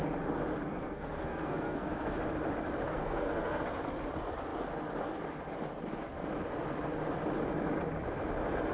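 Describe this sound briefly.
Knobby fat-bike tyres rolling steadily over packed, groomed snow on a descent, a continuous even rumble with a faint steady hum in it, mixed with wind rushing over the microphone.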